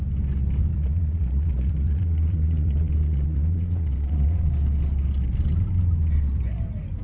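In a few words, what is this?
car engine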